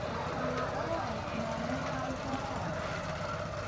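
An engine running steadily, with a low, fast pulsing rumble, under indistinct voices.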